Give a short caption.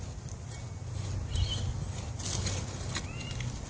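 Small metal hand trowel scraping and digging into soil to loosen potatoes, a series of short irregular scrapes. Faint short bird chirps now and then.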